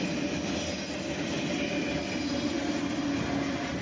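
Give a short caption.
A 3ES5K 'Ermak' three-section electric freight locomotive approaches and passes.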